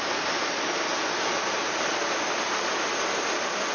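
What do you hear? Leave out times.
Supercharged 5.0-litre V8 of an FPV GT running on a chassis dyno. After a stretch of steady noise with a thin whine slowly rising, the engine note holds a few steady speeds.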